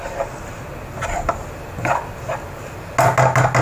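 Spatula knocking and scraping against a wok while stir-frying vegetables, with a quick run of four or five sharp clanks about three seconds in.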